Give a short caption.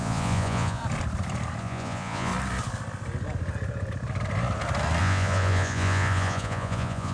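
Twin-shock trials motorcycle engine running unevenly at low revs as the bike is ridden through a hillside section.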